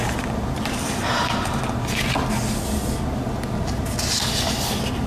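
Paper pages of a photo book being handled: rustling and a few sharp paper clicks, with a page beginning to turn near the end. A steady low background hum runs underneath.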